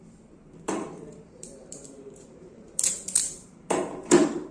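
Hand crimping tool crimping a terminal onto a DC power wire, with handling of the tool and wire: a series of sharp mechanical clicks and clacks, the loudest about three and four seconds in.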